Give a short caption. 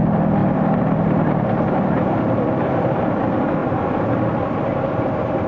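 Heavy workshop machinery running steadily, a dense mechanical din with several steady hum tones.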